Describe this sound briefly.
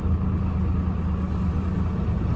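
Interior drone of an Irisbus Agora Line city bus with Voith automatic gearbox: the engine running steadily at low speed, a constant low hum heard from inside the passenger cabin.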